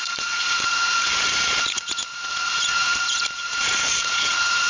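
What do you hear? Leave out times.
Light clicks, scrapes and rustling from hands working grease onto the screws of an electric motor mount, with a faint steady high whine underneath.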